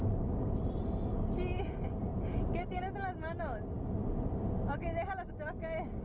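Steady road and engine noise inside a moving car's cabin, with a young child's high voice babbling a few times.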